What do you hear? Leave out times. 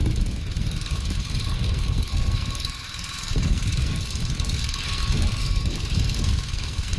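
Strong gusty wind buffeting the microphone in uneven rumbling surges, over the steady hum of a walk-behind cultivator's engine running at a distance.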